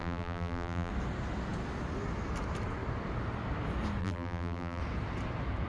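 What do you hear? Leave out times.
Steady rumble of road traffic, cars, vans and buses passing on a wide multi-lane street, heard from an elevated walkway above it.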